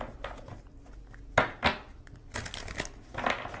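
Tarot cards being handled and shuffled: a few irregular rustling, papery strokes, thickening into a quicker run of them in the second half.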